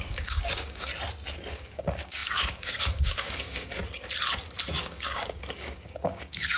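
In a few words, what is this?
freezer frost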